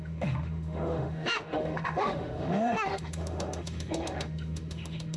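Dogs barking and yelping in a short burst of calls between about one and a half and three seconds in, one call rising and falling in pitch.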